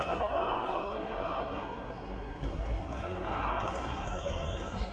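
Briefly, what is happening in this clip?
Handball match play in a large, echoing sports hall: the ball bouncing on the wooden floor, sharp footstep and shoe noises, and players' and spectators' shouts coming in bursts.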